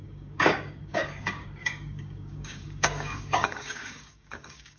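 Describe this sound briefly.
Whole dry spices (coriander seeds, peppercorns, dried red chillies, cinnamon sticks) dropping into a nonstick pan for dry roasting, in scattered clinks and clatters.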